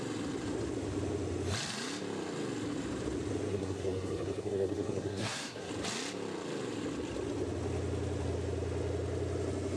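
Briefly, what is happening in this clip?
Rebuilt 368 cubic-inch Lincoln Y-block V8 running on an engine run stand.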